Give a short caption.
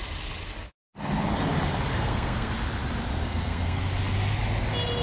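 City buses driving past on a wet, slushy street: engines running and tyres hissing on the wet road.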